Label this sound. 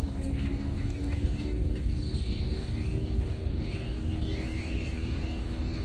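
ambience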